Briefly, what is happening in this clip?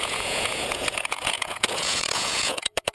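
Team Associated RC10B3 electric 1/10-scale buggy driving on concrete and pavement: the electric motor whines up and down with the throttle over the rough, clattering rush of its tyres on gritty ground and the chassis rattling.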